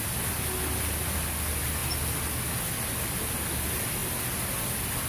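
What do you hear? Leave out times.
Steady outdoor hiss with a low rumble underneath, with no distinct events.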